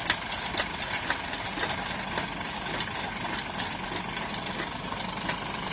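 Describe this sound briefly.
Massey Ferguson 240 tractor's three-cylinder diesel engine running steadily, driving a chaff cutter through a long power take-off shaft while green fodder is fed in and chopped.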